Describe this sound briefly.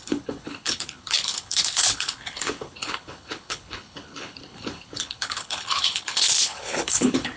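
Eating at a table: chopsticks and spoons clicking and scraping against ceramic bowls and plates in many short, irregular knocks, with chewing between them.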